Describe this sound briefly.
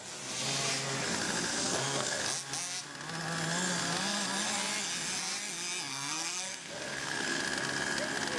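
Small two-stroke petrol engines of 1/5-scale off-road RC cars revving up and down as they race, several at once, their pitch rising and falling over and over.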